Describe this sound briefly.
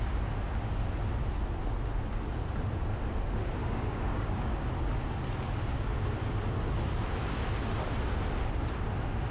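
A car driving on wet roads in rain: a steady low engine and road rumble under a continuous hiss of tyres on water, the hiss swelling briefly several times.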